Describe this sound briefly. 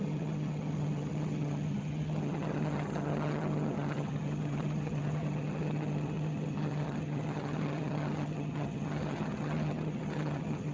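Speedboat engine running at speed.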